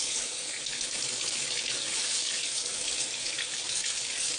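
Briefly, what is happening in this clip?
Kitchen faucet running a steady stream into a sink while whole whiting are rinsed under it, water splashing off the fish and hands.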